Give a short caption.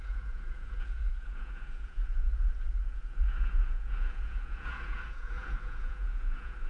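Wind buffeting the microphone of a camera worn by a downhill skier, with the hiss and scrape of skis on packed snow swelling now and then through the turns.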